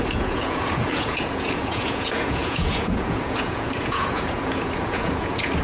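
Close-miked chewing of a breaded boneless chicken wing: soft wet mouth sounds with scattered small clicks.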